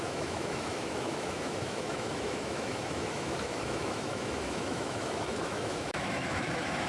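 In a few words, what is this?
stream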